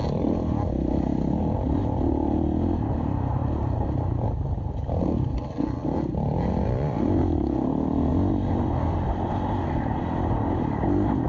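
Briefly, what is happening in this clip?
Off-road dirt bike engine heard up close from the rider's helmet, revving up and easing off again and again as it is ridden along a tight, rough trail, with clatter from the bike over the bumps.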